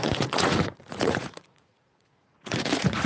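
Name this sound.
packaging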